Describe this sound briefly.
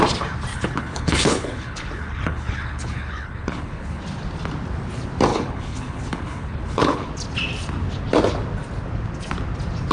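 Tennis balls struck by rackets and bouncing on an outdoor hard court during a baseline rally.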